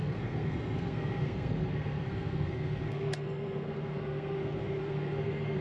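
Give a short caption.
Steady drone of an airliner cabin in flight: a low engine hum under rushing air noise.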